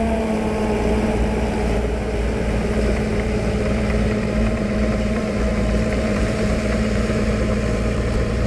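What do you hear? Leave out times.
Diesel engine of heavy construction equipment running steadily.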